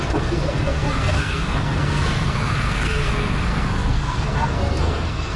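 Street ambience: passersby talking nearby over a steady low rumble of road traffic.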